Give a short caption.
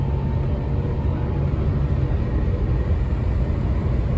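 Volvo D7C 7.3-litre diesel and ZF Ecomat automatic gearbox of a Volvo B7TL double-decker bus under way, heard inside the bus: a loud, steady engine drone with a gearbox whine.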